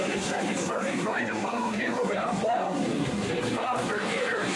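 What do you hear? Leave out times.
A pack of hobby stock race cars running flat out around a dirt oval. Their engines overlap in a constant loud drone, with revs that rise and fall as cars pass and lift for the turns.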